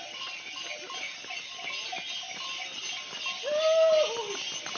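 Bells on a group of running carnival figures jingling and clanking steadily. A loud held call lasts about half a second near the end.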